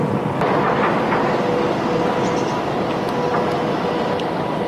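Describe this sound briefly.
Steady outdoor urban background noise.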